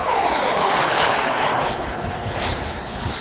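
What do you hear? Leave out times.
JetCat 180 turbine of a large model L-39 Albatros jet making a pass.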